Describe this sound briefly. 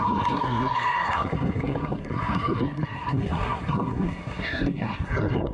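People shouting on a soccer field during play.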